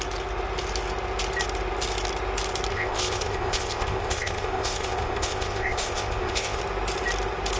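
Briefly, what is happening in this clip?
Underwater sound from a submerged camera.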